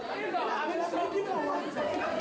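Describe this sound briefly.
Many people talking at once in a large room: a steady hubbub of overlapping voices.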